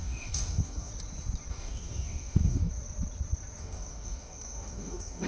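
Crickets trilling steadily in a high, continuous tone, over soft rustling and handling noise from leaves being plucked by hand.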